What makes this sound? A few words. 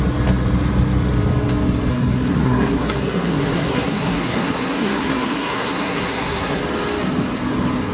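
excavator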